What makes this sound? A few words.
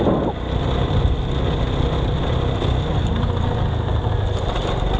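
vehicle engine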